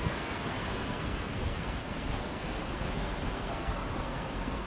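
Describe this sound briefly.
Steady rushing noise of fountain jets splashing, mixed with wind buffeting the microphone.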